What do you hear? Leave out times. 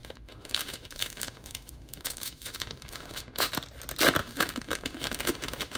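Foil wrapper of a baseball card pack being torn open and crinkled by hand.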